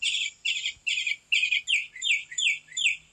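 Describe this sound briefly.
Small songbirds singing continuously.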